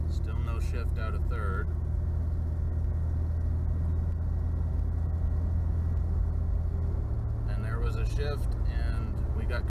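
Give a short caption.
The 4.0 V6 and road noise of a 1991 Ford Explorer, heard from inside the cab as it accelerates on an automatic A4LD transmission.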